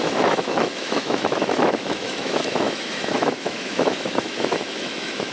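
Union Pacific freight train rolling past at close range: a steady rumble of boxcars and lumber-laden flatcars, with irregular clanks and knocks from steel wheels and couplers.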